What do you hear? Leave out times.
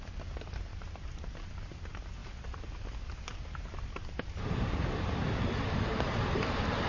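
Diesel multiple-unit passenger train running past the station platform.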